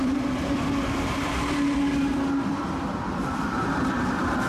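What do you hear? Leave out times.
Diesel-hauled BNSF freight train approaching and passing: the locomotive's engine drone grows louder throughout.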